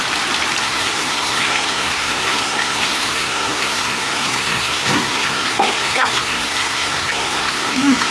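Steady rain falling, an even speckled hiss, with a brief rising chirp or squeak about six seconds in.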